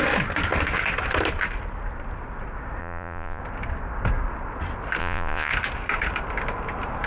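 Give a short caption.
Water-damaged carpeted plywood boat floor being pried and torn up, cracking and breaking.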